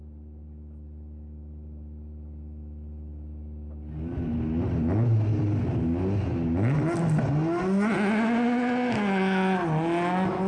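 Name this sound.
race car engine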